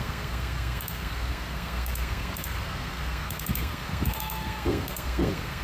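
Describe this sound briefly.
Irregular runs of small, sharp clicks from xiangqi pieces being handled and tapped against each other and the board.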